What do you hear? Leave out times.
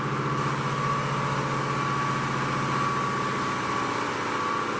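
Ship's diesel generator engines running steadily in the engine room: a loud, even machinery drone with a steady high whine over it.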